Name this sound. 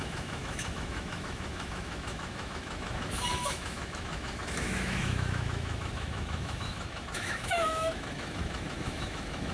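diesel engine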